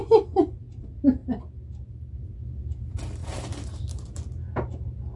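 A woman makes a few short voice sounds, then soft rustling of packaging follows for about a second, with one click near the end.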